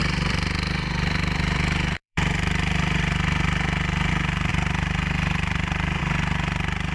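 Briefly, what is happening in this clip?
Yağmur YET-510 walk-behind rotary tiller's small engine running steadily under load as its tines churn through soil.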